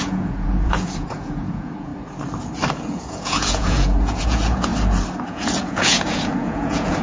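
Paper and stationery being handled: scattered rustles, taps and crinkles over a low rumble.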